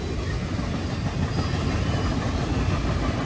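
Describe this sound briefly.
Freight train cars, boxcars and covered hoppers, rolling past close by: a loud, steady rumble of steel wheels on the rails.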